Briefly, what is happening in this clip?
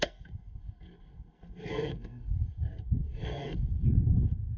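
Chainsaw chain being hand-sharpened with a file on a STIHL MS261 C-M.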